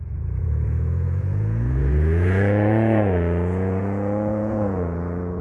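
Ford Bronco's 2.7-litre twin-turbo V6 accelerating away through a Magnaflow Overland exhaust with the muffler's second outlet uncapped, its loudest setting. The engine note rises in pitch for about three seconds, drops sharply at an upshift, then pulls on steadily.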